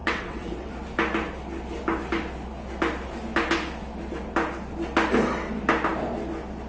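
Chalk writing on a blackboard: a run of about a dozen short strokes, each starting with a sharp tap and trailing off.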